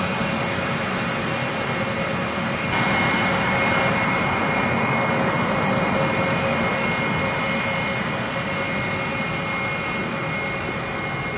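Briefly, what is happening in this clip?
B-1B Lancer's four General Electric F101 turbofans running at taxi power: a steady high whine over a rushing hiss. It fades gradually.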